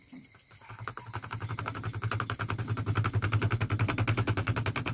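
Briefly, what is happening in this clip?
A plastic sieve is shaken and tapped to sift wheat flour and cocoa powder into a plastic bowl.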